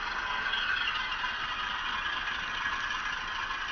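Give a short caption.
HO-scale model train rolling along its track right under an onboard camera: steady mechanical running noise of wheels and gearing that does not let up.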